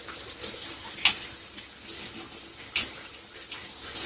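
Chopped onions sizzling in hot oil in a kadhai over a high gas flame: a faint, steady hiss with a couple of sharp pops. It cuts out abruptly near the end.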